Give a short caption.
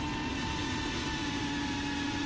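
FPV racing drone's brushless motors and propellers whining steadily at speed, heard close up through the onboard camera's raw audio with rushing air noise.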